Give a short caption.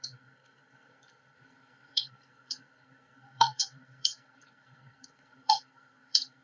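Tamarind water heating in an aluminium kadai on a gas stove, giving scattered sharp pops and crackles as it starts to bubble in the seasoning oil.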